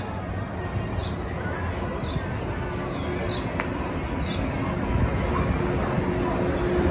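Disneyland Mark VII monorail train rolling in along its elevated beam, a low rumble that grows steadily louder as it comes overhead, with a steady hum joining about three seconds in. A bird chirps about once a second over it.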